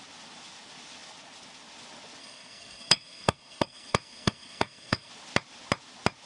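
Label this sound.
hammer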